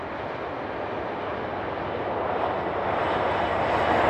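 A train approaching, its noise growing steadily louder.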